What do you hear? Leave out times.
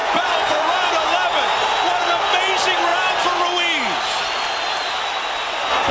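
Boxing arena crowd noise.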